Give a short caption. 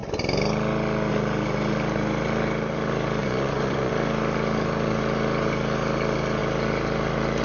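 The small single-cylinder engine of a Masport 20-inch self-propelled push mower runs steadily while cutting grass.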